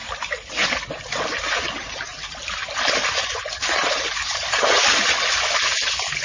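Water trickling and splashing in uneven surges, louder about three and five seconds in.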